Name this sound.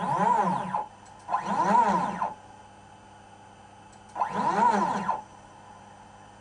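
stepper motor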